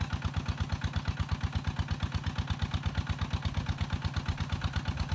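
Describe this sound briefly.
Small water-pump engine running steadily with an even, rapid chug.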